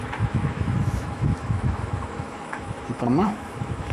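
A man's voice speaking briefly about three seconds in, with low muttering before it, over a steady faint hum in the background.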